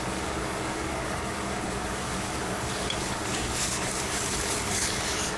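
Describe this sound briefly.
Pork steak sizzling steadily in oil in a stainless steel frying pan, over a steady low hum.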